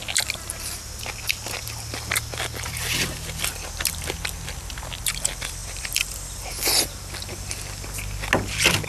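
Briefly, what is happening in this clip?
Close-up chewing and biting of food.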